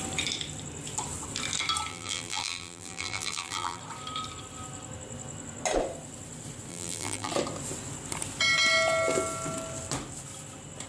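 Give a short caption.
Ice cubes dropped into a glass blender jar of raw-mango pulp and water, with clinks and knocks.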